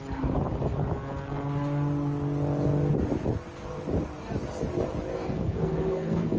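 Single-engine aerobatic propeller plane's engine droning during a smoke-trailing dive, a steady tone that fades out about three seconds in and comes back near the end.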